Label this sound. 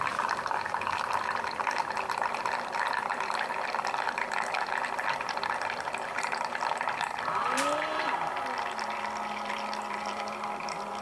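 espresso pouring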